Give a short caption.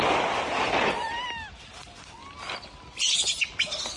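Wild macaques calling.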